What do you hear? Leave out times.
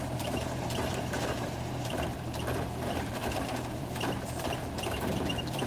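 Automated side-loader garbage truck's lifting arm holding a trash cart upside down over the hopper and shaking it, with many knocks and rattles of the cart and arm. Under it runs the steady hum of the truck's idling natural-gas engine.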